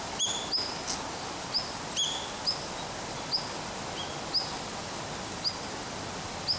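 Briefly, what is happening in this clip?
Male long-tailed rosefinch giving its call.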